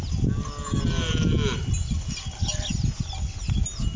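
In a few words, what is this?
cattle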